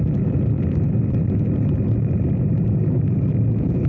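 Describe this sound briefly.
Motorcycle running at a steady road speed, its engine drone mixed with wind and road noise, while riding through rain.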